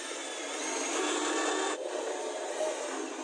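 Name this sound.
cordless drill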